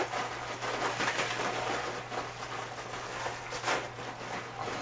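Dry instant ramen noodle block being broken up by hand inside its plastic packet: repeated crunching snaps of the brittle noodles mixed with crinkling of the wrapper.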